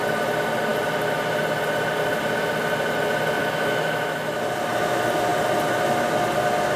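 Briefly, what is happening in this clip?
Herbert No.2 Senior turret lathe running, its spindle drive giving a steady multi-tone whine.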